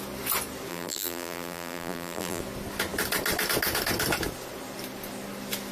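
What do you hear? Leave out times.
A handsaw and a chisel working a small piece of wood held in a bench vice. Short runs of quick rasping strokes come several times, with sharp knocks and clicks between them.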